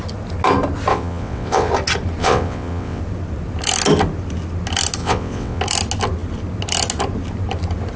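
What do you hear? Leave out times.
Irregular metal clicks and clinks as a drill-press chuck and a steel part in the vise are handled by hand, some in quick clusters. A steady low hum runs underneath.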